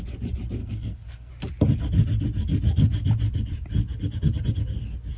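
Green oil pastel rubbed rapidly back and forth on construction paper, colouring in a leaf: a scratchy rubbing that grows louder after a short knock about one and a half seconds in.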